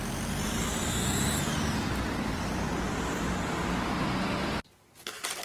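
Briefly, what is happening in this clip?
City street traffic: a steady rumble of passing vehicles.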